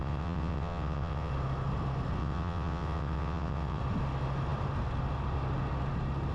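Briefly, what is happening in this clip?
Motorcycle engine running at a steady cruising speed, an even drone that holds one pitch, over road and wind noise.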